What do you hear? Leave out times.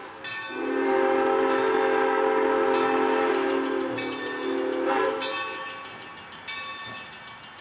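Steam locomotive 3025's chime whistle blowing long, long, short, long, several tones sounding together: the standard signal for approaching a grade crossing. A bell rings in steady repeated strokes underneath.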